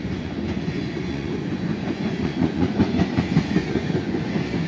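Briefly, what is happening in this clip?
Freight train of tank cars rolling past, steel wheels clacking over the rail joints in a steady rhythm.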